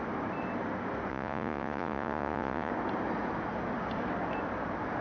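Steady, even background hum of a train factory hall, with a few faint short high pips here and there.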